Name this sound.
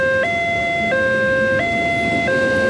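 level crossing alarm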